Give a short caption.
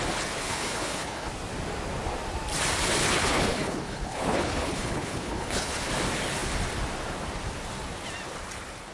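Waves washing in on a shore, swelling and falling away several times.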